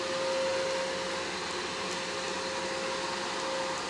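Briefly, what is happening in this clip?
A small machine running steadily: a constant hum with one steady whine over it and no change in pitch.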